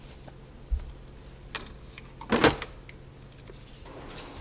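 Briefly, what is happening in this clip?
Small clicks and knocks of household objects being handled.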